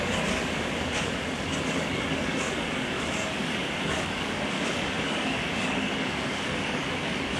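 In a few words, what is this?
train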